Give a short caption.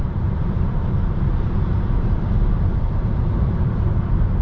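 Steady road and tyre rumble inside the cabin of a Tesla Model 3 Long Range Dual Motor cruising at motorway speed, with no engine note since the car is electric.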